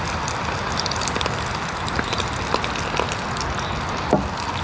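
Wood fire burning in a log hobo stove: scattered sharp crackles and pops over a steady hiss, with one louder pop or knock about four seconds in.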